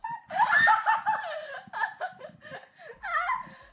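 Girls laughing in quick, high-pitched bursts, loudest about half a second to one and a half seconds in, with another burst of laughter near the end.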